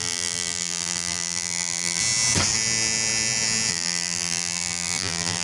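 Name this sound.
electric motor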